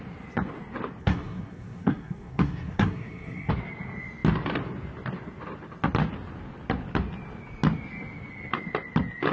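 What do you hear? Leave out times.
Fireworks display.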